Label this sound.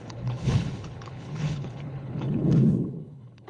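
metal scraping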